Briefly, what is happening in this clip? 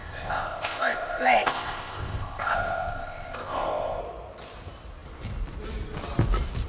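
Badminton doubles rally.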